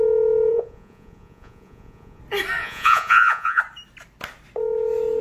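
Outgoing call ringback tone of an unanswered video call: a steady beep-tone that ends about a second in and sounds again near the end, two seconds on and about four off, while the called person has not picked up. In the gap, a brief burst of women's voices.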